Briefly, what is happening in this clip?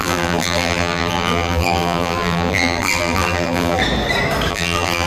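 Badminton rackets striking a shuttlecock during a doubles rally: several sharp hits at uneven gaps, with shoes squeaking on the court floor in a large echoing sports hall.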